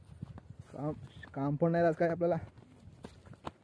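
A man talking for about two seconds in the middle. Before and after the talk come sharp, irregular footstep clicks as he walks a grassy trail.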